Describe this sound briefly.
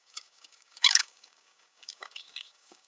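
Scattered light clicks and crinkly rustles of plastic cable ties being handled and picked through.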